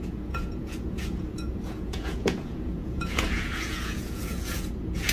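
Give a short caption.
Silicone spatula stirring fried chow mein noodles coated in melted almond bark in a glass mixing bowl: quiet, irregular scraping, soft crunching and small clicks of the noodles and spatula against the glass.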